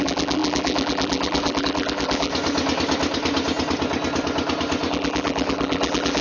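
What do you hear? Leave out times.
Motor boat engine running at a steady speed, a fast, even chugging that does not change.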